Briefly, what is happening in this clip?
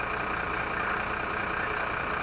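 Steady engine hum, as of a vehicle idling.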